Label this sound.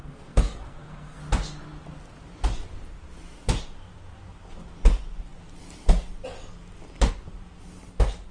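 punching bag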